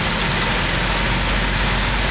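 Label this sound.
car horn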